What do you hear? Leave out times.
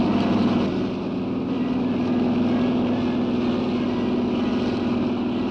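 Helicopters' engines and rotors running steadily as a squadron lifts off, a continuous mechanical din.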